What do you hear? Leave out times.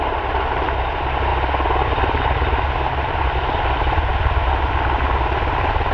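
EH101 Merlin helicopter hovering close to the ground and setting down: a steady, rapid low beat from the main rotor with the rush of rotor wash and a thin high whine from its three turboshaft engines.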